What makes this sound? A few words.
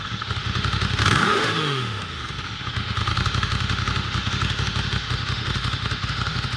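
motorcycle exhaust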